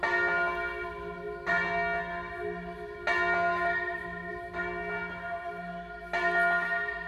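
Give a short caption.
A single large church bell, the F3 bell cast by Achille Mazzola in 1928 (689 kg), swung full circle in the Tyrolean style.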